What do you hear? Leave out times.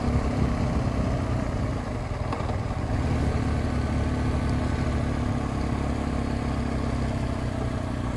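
A 2013 BMW R1200GS's boxer-twin engine running steadily at low speed as the motorcycle rolls slowly along.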